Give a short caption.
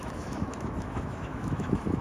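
Mallard ducks quacking.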